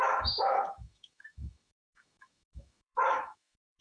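A dog barking: two quick barks, then a single bark about three seconds later.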